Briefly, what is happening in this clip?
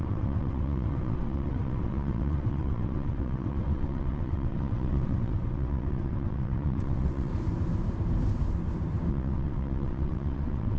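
Steady low rumble of road and tyre noise with engine hum, heard inside a Hyundai Sonata's cabin while it cruises.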